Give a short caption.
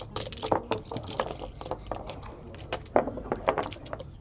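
Backgammon checkers clicking and clattering as both players pick them up and set them back out on the board for a new game. There is a run of quick clicks, with several louder clacks as checkers are put down.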